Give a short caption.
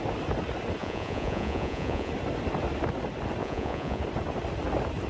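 Passenger train carriages running along the track, heard from an open carriage window: a steady rumble of wheels on rails.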